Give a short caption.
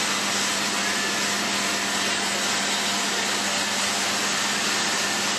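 Blanket slitting and cross-cutting machine running steadily: a constant loud mechanical din with a steady low hum underneath.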